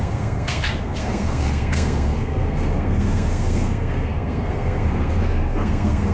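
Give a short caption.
A Fujitec high-speed elevator car travelling down its shaft, heard from inside the car: a steady low rumble of the ride with a few faint clicks.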